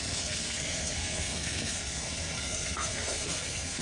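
Sofrito of onion, garlic, peppers and tomato paste sizzling steadily in hot oil in a cooking pot, with a light click about three seconds in.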